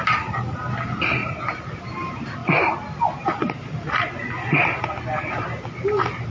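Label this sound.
voices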